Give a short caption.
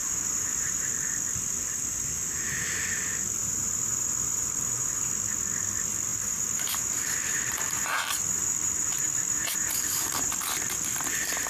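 Steady high-pitched drone of insects, with a scattering of short sharp clicks through it.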